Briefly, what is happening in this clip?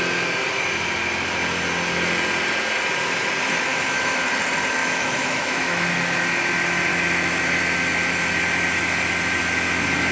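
Macpower Turn O' Mill 200 CNC turn-mill centre running a machining cycle.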